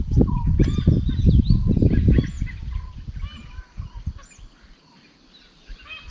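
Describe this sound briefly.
Several birds calling and chirping, short rising and falling notes.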